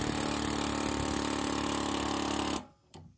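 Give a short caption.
Pneumatic air hammer running in bursts, hammering on a pressure-washer pump stuck on the Honda GX390 engine's crankshaft to drive it off.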